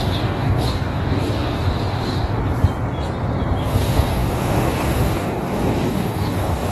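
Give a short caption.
Wind rumbling on the microphone, with outdoor birds chirping.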